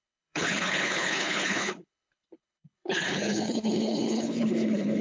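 Electric food processor running in two pulses, a short one of about a second and a half, then a longer one starting about two and a half seconds in, chopping a wet tartar sauce mixture of mayonnaise, capers, gherkins, onion and parsley.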